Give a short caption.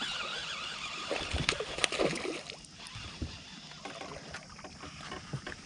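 Baitcasting reel running.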